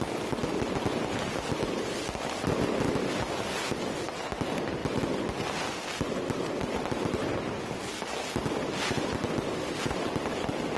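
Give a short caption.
Aerial fireworks going off in a continuous barrage: a dense, unbroken crackle of bursts, with louder single bangs standing out now and then.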